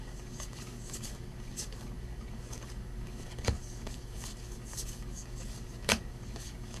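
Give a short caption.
Baseball trading cards flipped through one by one by hand.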